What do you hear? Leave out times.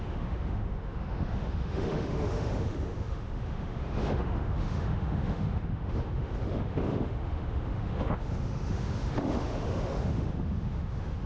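Wind buffeting the microphone in flight: a steady low rumble with several brief louder gusts.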